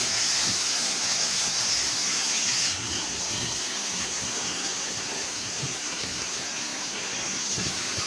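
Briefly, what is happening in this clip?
Muddy flash-flood water rushing down a rocky stream channel: a loud, steady rush of churning water.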